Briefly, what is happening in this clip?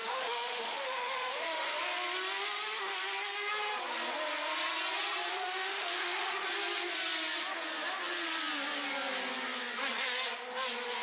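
Suzuki-engined Fiat 126 slalom prototype racing through a cone slalom, its engine revving up and dropping back over and over as it accelerates and slows between the cones.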